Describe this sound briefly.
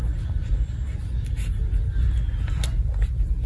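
Newborn puppies nursing: faint, scattered sucking clicks and the rustle of fur and blanket as they are nudged onto the teats, over a steady low hum.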